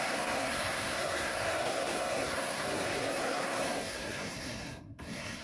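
Power drill spinning a 2-inch hole saw through 4-inch PVC pipe, the saw teeth grinding into the plastic. It runs steadily, eases off about three and a half seconds in, stops briefly about four and a half seconds in, then starts again.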